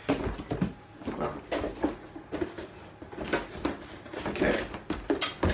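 A cardboard packaging box being opened and handled: irregular scrapes, rustles and light knocks of cardboard and the packing inside.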